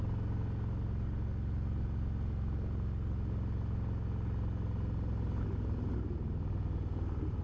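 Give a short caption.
Harley-Davidson Road Glide's V-twin engine running steadily while the bike cruises uphill, picked up by a camera mounted on the handlebars. It is a deep, even drone whose pitch drifts gently up and down with the throttle.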